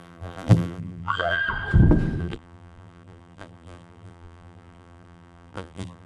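A sharp knock, then a loud, shrill pitched cry lasting about a second and a half, followed by quiet with a few light knocks.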